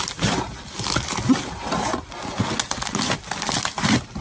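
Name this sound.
slime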